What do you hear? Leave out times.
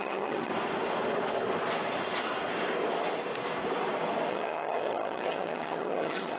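Container flatcars of a long freight train rolling past. Their steel wheels clatter over the rail joints, with sharp clicks now and then and a few brief, high wheel squeals.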